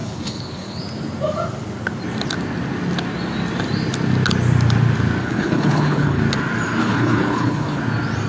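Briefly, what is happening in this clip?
Puppy gnawing and chewing on a bone, with scattered sharp crunches and clicks from its teeth.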